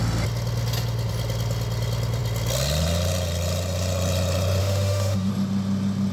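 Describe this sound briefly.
Crawler bulldozer's diesel engine running steadily.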